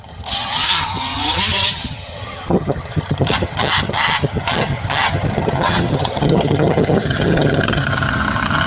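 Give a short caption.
HPI Baja 5B 1/5-scale buggy's two-stroke petrol engine revving as the car drives, its pitch rising and falling.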